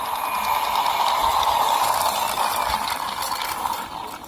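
Small plastic toy road roller's gear motor whirring with a fast ratcheting tick as the toy rolls along concrete, then dying away near the end.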